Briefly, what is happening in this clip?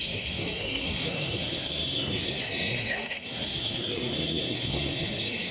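Zipline trolley running along the steel cable, its pulleys whirring, with wind rushing over the camera's microphone as the rider picks up speed. A few clicks at the launch come first.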